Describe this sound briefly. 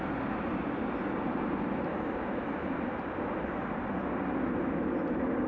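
Jet engines of an Airbus A330-200 at takeoff power as it climbs away just after takeoff: a steady, rushing engine noise with no distinct pitch.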